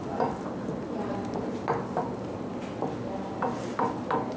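Wooden spatula tapping and scraping inside a non-stick frying pan as an omelet's edges are loosened: a scatter of faint light knocks, the clearest about one and a half seconds in.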